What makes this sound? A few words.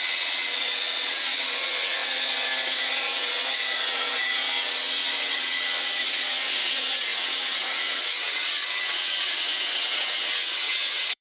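power tool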